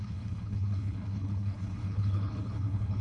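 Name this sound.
car engine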